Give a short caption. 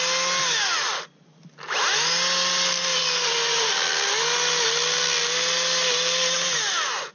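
Makita battery-powered electric chainsaw running in three long loud bursts with short pauses between, its motor and chain whine sagging and wavering in pitch as the chain cuts through a fallen log.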